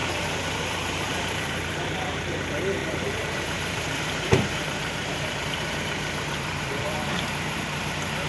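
A vehicle engine idling steadily, with faint voices and a single sharp thump about four seconds in.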